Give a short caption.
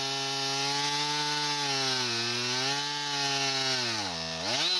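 Husqvarna 585 XP two-stroke chainsaw with an aftermarket expansion-chamber pipe, cutting through a frozen log at full throttle. The engine pitch sags sharply and recovers several times as the bar is leaned into the wood: under hard feed pressure this pipe bogs the saw down instead of pulling through, which the operators put down to it being too 'pipey', trading torque for rpm.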